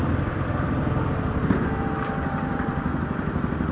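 Motorcycle engines running at low revs with a rapid, low pulsing beat, as the bikes roll slowly.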